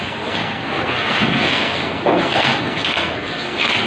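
Marker pen squeaking and scratching on a whiteboard in a few short strokes, most of them in the second half, over a steady background hiss.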